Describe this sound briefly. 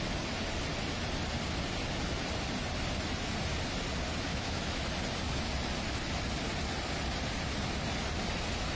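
A wide waterfall in full flood gives a steady, dense rush of pouring water.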